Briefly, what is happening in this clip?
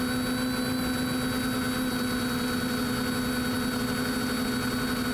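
A TBS Discovery quadcopter's NTM brushless motors and propellers running steadily in flight, heard from on board.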